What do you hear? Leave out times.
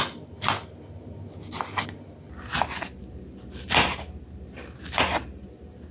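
A kitchen knife cutting the tops off strawberries on a wooden cutting board.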